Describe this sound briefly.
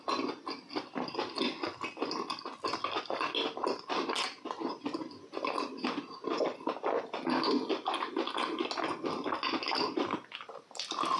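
Close-up crunching and chewing of a deep-fried, breadcrumb-coated croquette: repeated crisp bites into the fried crust and steady chewing.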